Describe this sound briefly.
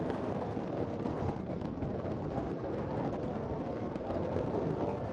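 Wind blowing across the microphone: a steady, unbroken low rush of noise.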